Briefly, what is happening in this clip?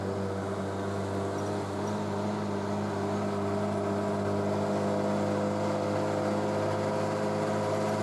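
Diesel engine of an old loaded goods truck pulling up a hairpin bend, its steady note growing louder as it approaches.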